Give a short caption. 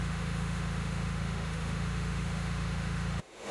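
A vehicle engine running steadily, heard in separate cut shots. In the louder middle shot the engine note rises and falls as the vehicle drives.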